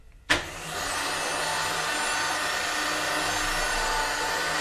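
Homematic Keymatic motorised door lock driving the lock cylinder round to lock the door on a command from its key fob: a click about half a second in, then the motor whirs steadily.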